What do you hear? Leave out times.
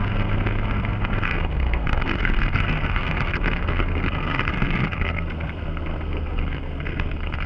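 Motorcycle engine running under way, heard through heavy wind noise on the microphone.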